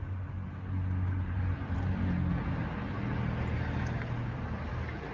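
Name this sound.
car engine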